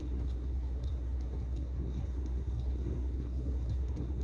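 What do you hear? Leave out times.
Steady low drone of a truck's engine and its tyres on a wet highway, heard from inside the cab, with faint scattered clicks and rattles.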